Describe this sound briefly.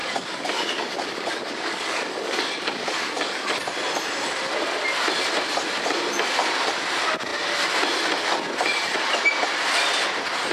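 A train running through on the rails: a steady, loud clatter of wheels over the track, thick with small clicks, and a few short wheel squeals.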